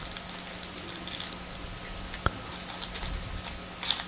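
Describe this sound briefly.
Football trading cards being handled and flipped through by hand: faint, scattered clicks and light rustles of card stock.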